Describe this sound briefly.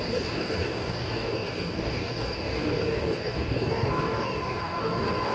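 Coaches of a passing Indian Railways express train, pulled by a diesel locomotive, rattling by at speed with an even clickety-clack over the rail joints.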